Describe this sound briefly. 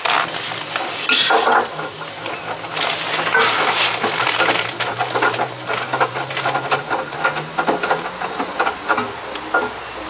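LG F1222TD direct-drive washing machine tumbling a delicates load in the rinse: the motor gives a low hum while the drum turns, with wet clothes and water making repeated soft knocks and splashes.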